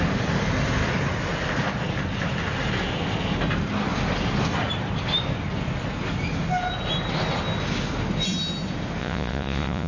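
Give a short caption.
Freight cars rolling slowly through a rail yard during switching: steel wheels rumbling and clicking over rail joints, with brief high wheel squeals and a few clanks now and then.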